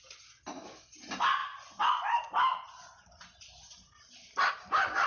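A dog barking repeatedly: about six sharp barks, four in quick succession and then two more near the end.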